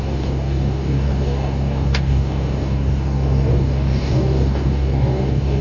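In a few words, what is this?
boat engine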